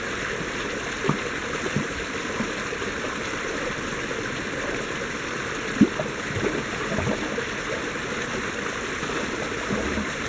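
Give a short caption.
A small forest stream with a little cascade, water running and splashing steadily over rocks into a shallow pool. A few brief plinks stand out here and there.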